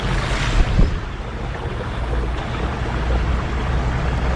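Steady outdoor rumble and hiss at a riverbank, the kind of mix that wind on the microphone, flowing water and distant traffic make, with a short hiss and two soft knocks about a second in.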